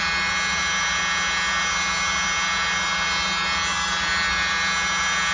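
Small electric blower running steadily, a constant motor hum with air rushing from its nozzle as it pushes wet acrylic paint outward into a bloom.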